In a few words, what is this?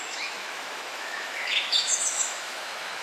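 bird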